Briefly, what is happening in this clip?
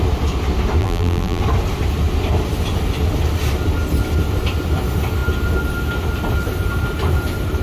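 Steady low mechanical rumble of a railway station, from a running escalator and trains standing at the platforms.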